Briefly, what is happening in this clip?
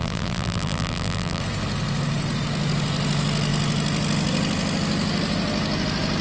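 Brantly B-2B helicopter's Lycoming piston engine running at low speed during start-up warm-up, main rotor turning slowly.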